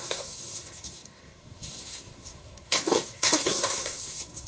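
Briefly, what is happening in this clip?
Soaked rice being scooped with a metal ladle from a steel bowl and tipped in batches into a pot of boiling mushroom masala: the ladle scrapes the bowl and the rice splashes into the liquid. Several bursts.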